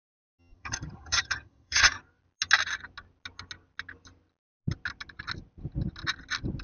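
Small metal bolts, nuts and brackets clicking and scraping as they are fitted together by hand, with quick irregular ticks in two spells and a short pause between them.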